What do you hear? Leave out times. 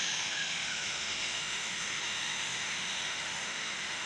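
N-scale model train running on its track: a steady motor whine with wheel noise, growing louder and fuller as the cars pass close by.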